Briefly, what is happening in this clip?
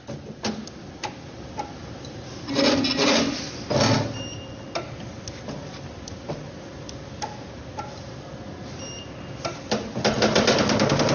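Spangle film motif machine running with a rapid, even mechanical clatter of its stroke.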